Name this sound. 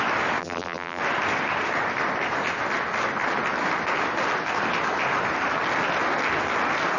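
applause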